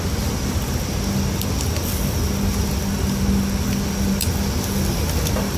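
Metal tongs clicking lightly against a wire grill grate a few times as they move shrimp, the plainest click about four seconds in, over a steady low rumble and hum.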